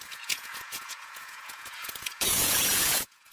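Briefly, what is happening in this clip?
A handheld power saw cutting through an MDF sheet in two short bursts.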